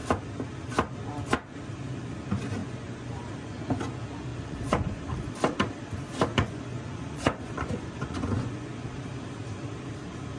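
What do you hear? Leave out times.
Cleaver slicing through radish onto a plastic cutting board: irregular sharp knocks, some in quick runs of several strokes, over a steady low hum.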